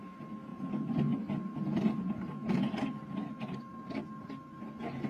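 Steel wheels of a small gravity-driven rail cart rolling along narrow-gauge track, a rumbling clatter with irregular clicks and knocks that grows louder over the first couple of seconds as the cart approaches.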